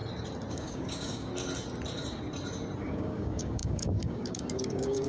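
Small clicks and jangles from handling, of the kind bead necklaces and clothing make as she works at her skirt, over a steady low outdoor rumble. The clicks come in a quick run in the second half, with one thump about four seconds in.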